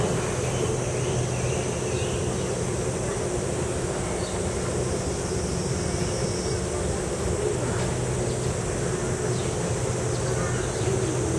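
Steady high insect drone over a low outdoor background hum, with one brief knock right at the start.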